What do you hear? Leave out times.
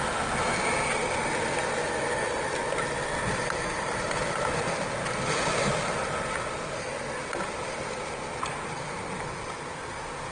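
Steady rushing noise on the microphone of a camera carried aloft under a high-altitude balloon, fading gradually as it climbs away from the ground.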